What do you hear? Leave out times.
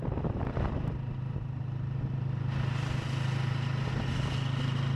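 Motorcycle engine of a tricycle running steadily under way, heard from inside its sidecar, a low steady drone with road and wind noise.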